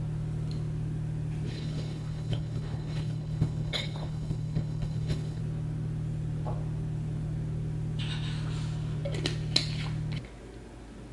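A steady low hum, such as a running appliance or motor makes, that cuts off suddenly near the end, with a few light clicks and knocks over it.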